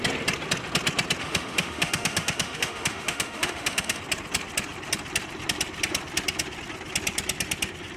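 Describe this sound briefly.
Several vintage Svoboda tractors' diesel engines chugging with rapid, even exhaust beats as the tractors drive past one after another.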